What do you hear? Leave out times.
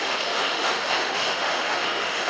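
Audience applauding.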